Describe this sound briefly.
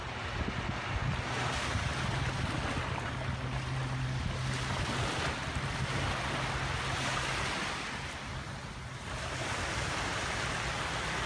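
Small sea waves washing up onto a sandy beach.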